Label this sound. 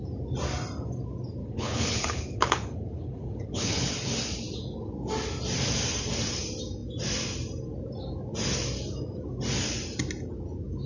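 breathing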